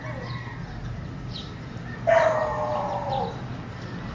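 A rooster crowing about two seconds in: one long call of a little over a second that slides slightly down in pitch.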